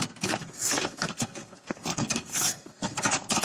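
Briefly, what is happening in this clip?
Homemade hand-pushed snow plough, a scraper blade on a two-wheeled cart, being pushed through fresh snow: the blade scrapes and the snow crunches in uneven scratchy surges.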